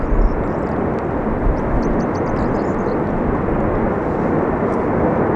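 An Airbus A321neo's jet engines running at taxi power, a steady even rumble and hiss.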